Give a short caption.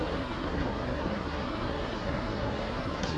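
Steady machinery and ventilation noise on an aircraft carrier's flight deck: a dense rumble with a low steady hum running through it.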